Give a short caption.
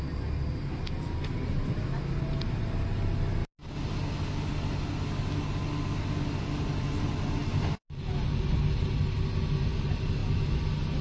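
Steady low rumble of a passenger train running, heard from inside the carriage, broken by a few brief dropouts.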